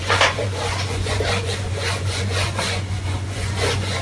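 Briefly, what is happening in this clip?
A handheld duster wiping a whiteboard.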